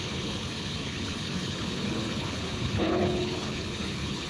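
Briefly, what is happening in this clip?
Oxy-fuel cutting torch hissing steadily as its oxygen jet cuts through steel plate.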